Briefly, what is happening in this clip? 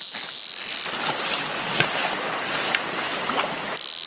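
Fly reel clicking in a rapid, even buzz as a hooked fish pulls line off the spool.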